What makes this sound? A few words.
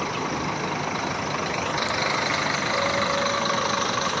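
coach engine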